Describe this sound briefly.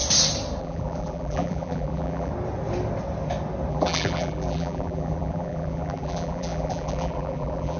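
Gravity-feed paint spray gun hissing as compressed air sprays paint.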